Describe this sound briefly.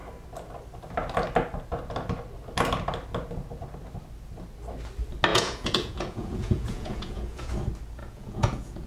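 Irregular clicks, taps and light scrapes of metal and plastic parts as a watch case is clamped into its holder and the dies are set on a Horotec case-back press, ready to remove the case back.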